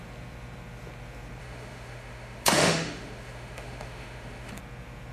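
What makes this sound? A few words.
compound bow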